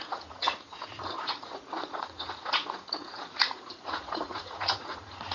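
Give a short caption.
Close-miked wet chewing and lip-smacking of spiced intestines and rice, with irregular short smacks and clicks of the mouth.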